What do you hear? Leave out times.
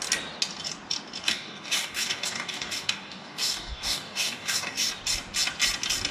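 Ratchet wrench clicking in runs of quick clicks with short pauses as the 13 mm hub bolts of a Warp Drive propeller are taken up to snug, not fully tight, so the blades can still be turned for setting the pitch.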